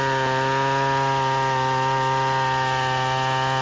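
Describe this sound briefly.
Stihl 070 two-stroke chainsaw ripping along a log in a freehand milling cut.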